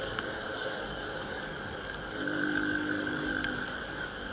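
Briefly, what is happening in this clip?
Euro Rapido 110 scooter's small single-cylinder engine running at a steady riding speed.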